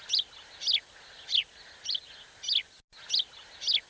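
A bird chirping over and over, a short falling note about every 0.6 seconds, over a steady background hiss. It cuts out for a moment about three seconds in, then carries on.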